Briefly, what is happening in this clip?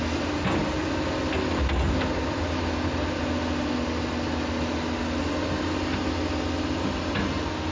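Doosan hydraulic excavator's diesel engine running steadily under working load, with a dozen or so short, sharp knocks and clanks scattered through it.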